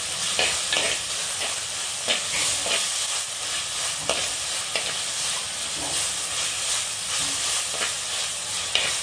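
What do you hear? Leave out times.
Sliced onions, tomatoes, curry leaves and green chillies sizzling in oil in a heavy black pot, while a metal spatula stirs them with frequent scrapes and taps against the pot.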